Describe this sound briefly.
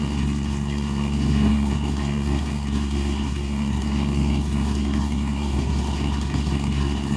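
Supermarine Spitfire Mk XIV's Rolls-Royce Griffon V12 engine running steadily on a ground run, propeller turning. The pitch and loudness hold constant throughout.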